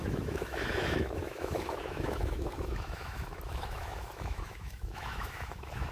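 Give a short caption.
Small waves lapping at a lake shore, with a low rumble of wind on the microphone.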